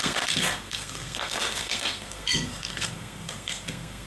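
Packets and dishes being handled on a tabletop: plastic wrappers rustling and crinkling, light knocks, and one short ringing clink about two and a half seconds in.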